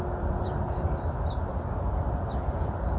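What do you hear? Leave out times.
Outdoor winter-morning ambience.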